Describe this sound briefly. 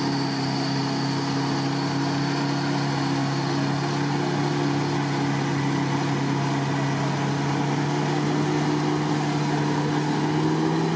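Suzuki Samurai's engine held at high revs as the 4x4 claws through deep, sticky swamp mud.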